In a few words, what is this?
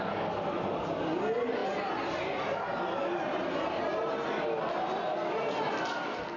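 voices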